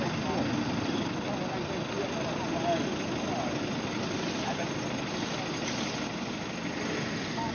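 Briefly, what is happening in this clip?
A motor vehicle passing by.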